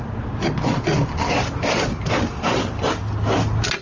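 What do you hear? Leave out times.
Metal-on-metal scraping and clicking as locking pliers work the springs and hardware of a Toyota RAV4's drum brake shoe, over a steady low rumble.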